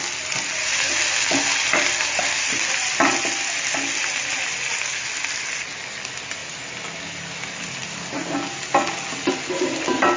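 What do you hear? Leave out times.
Sliced onions sizzling in a little oil in a non-stick pan, stirred with a wooden spatula that scrapes and clicks against the pan.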